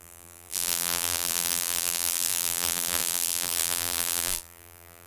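Prestige Popular pressure cooker whistling: a loud hiss of steam forced out under the pressure weight. It starts abruptly about half a second in, holds steady for about four seconds and cuts off suddenly. It is the one whistle the cook waits for, the sign that the cooker has come up to pressure and the cooking is done.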